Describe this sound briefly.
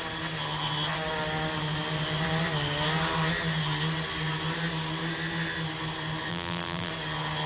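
Tricopter's three 2216 900 kV brushless motors spinning 8x4.5 carbon-fibre propellers in a hover, a steady buzz whose pitch swings up and down with throttle corrections.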